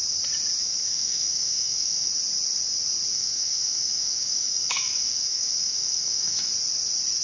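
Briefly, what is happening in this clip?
Steady high-pitched drone of a rainforest insect chorus.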